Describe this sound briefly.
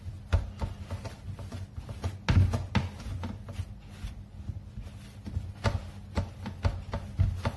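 Fresh chhena being kneaded with the heel of the hand on a ceramic dinner plate, working it into a smooth dough.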